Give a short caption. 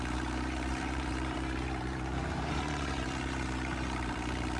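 Tractor engine running steadily at an idle-like pace.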